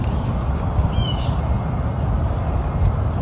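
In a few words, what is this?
bird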